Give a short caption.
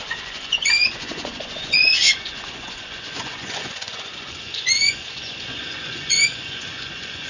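Jungle babblers calling.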